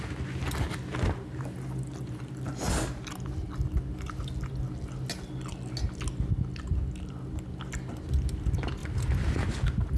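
Close-up wet chewing and lip-smacking of people eating rice and curries by hand, with fingers mixing rice on steel plates, over a steady low hum.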